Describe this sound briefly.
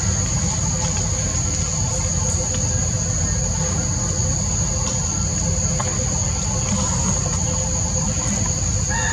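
Forest ambience: a steady high-pitched insect drone with a low rumble underneath.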